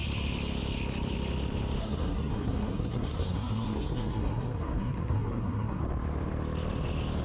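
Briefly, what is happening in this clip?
Racing kart's engine running hard, heard onboard.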